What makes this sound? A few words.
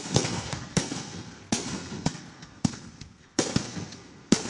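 fireworks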